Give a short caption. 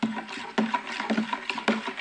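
Metal spoon stirring liquid in a ceramic bowl, clinking and scraping against the sides in rapid, irregular clicks over a low hum. It starts and stops abruptly.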